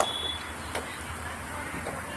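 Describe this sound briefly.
Cricket bats striking balls in practice nets: a series of sharp, irregularly spaced cracks, about ten over the stretch, some louder and nearer, others fainter from neighbouring nets.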